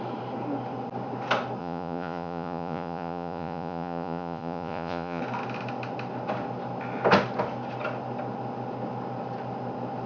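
Kitchen cupboard doors knocking shut: a light knock about one and a half seconds in and a louder one about seven seconds in, over a steady machine hum.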